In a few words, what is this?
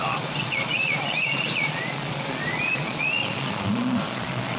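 bird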